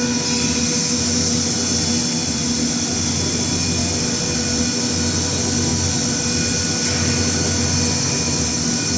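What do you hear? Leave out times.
RX-200 vacuum emulsifier homogenizer mixer running: a steady high-pitched whine over a loud, even hiss, from its high-speed motors.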